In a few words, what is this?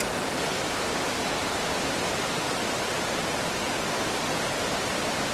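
rain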